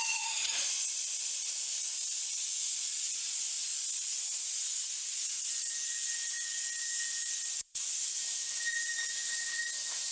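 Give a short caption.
Loud, steady steam hissing from a narrow-gauge 0-4-0 steam locomotive as it moves off.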